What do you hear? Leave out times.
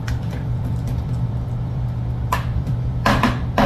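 Metal fork clicking and scraping against a glass mixing bowl while mashing bananas.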